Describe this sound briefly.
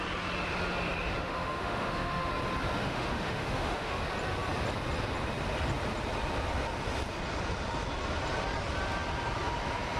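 Airbus A330-300's Rolls-Royce Trent 700 turbofan engines running at taxi power as the airliner rolls along the ground: a steady rumble with a thin, held whine.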